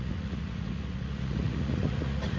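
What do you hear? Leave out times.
A boat's engine running steadily, a low, even drone.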